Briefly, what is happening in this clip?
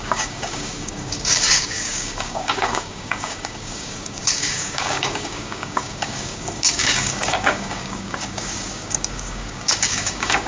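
Paper comic book pages turned and pressed flat by hand.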